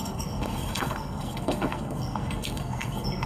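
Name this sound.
cutlery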